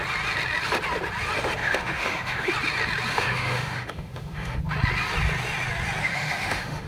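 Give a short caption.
Huina 1573 radio-controlled dump truck's electric drive motor and gears whining as it drives slowly over dirt, cutting out and starting again several times.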